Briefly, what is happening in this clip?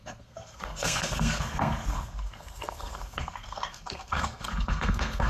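A large dog eating from a slow-feeder bowl: irregular bouts of chewing, crunching and licking, with sharp clicks and knocks as the bowl shifts on the wooden floor. Quieter stretches come between the bouts.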